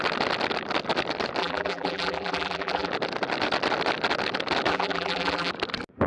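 Wind rushing and buffeting over an action camera's microphone while riding at speed, a dense, fluttering noise. It drops out for a split second near the end.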